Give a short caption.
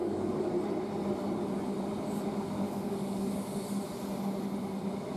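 British Rail Class 43 HST (InterCity 125) diesel power car running as the train passes at speed, its engine making a steady drone over the rumble of the coaches on the rails.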